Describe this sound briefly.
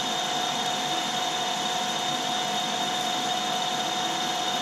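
Metal lathe running while turning a large metal workpiece, with a steady high-pitched whine over the machine noise.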